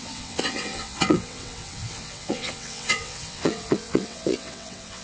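Metal spatula scraping and knocking against a large metal pan as onions, tomatoes and green chillies are stirred in hot oil, over a steady sizzle of frying. The knocks come irregularly, about eight in all, some leaving a short ring from the pan.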